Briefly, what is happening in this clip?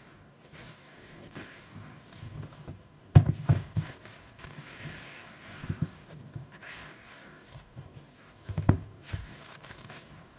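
A paper tissue rubbing and wiping over a tablet's glass, with the tissue rustling and crinkling, and a few sharp knocks as the tablet is handled and set down.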